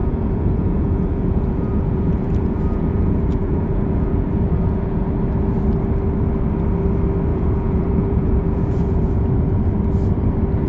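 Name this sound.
mechanical drone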